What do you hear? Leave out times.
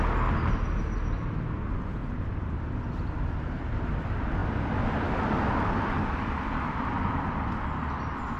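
Cars passing one at a time on the road alongside, each one's tyre noise swelling and fading, about four in all, over a steady low traffic rumble.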